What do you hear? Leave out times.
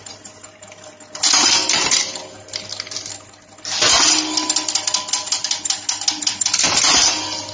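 Metal tipping machine crimping metal tips onto shoelace ends.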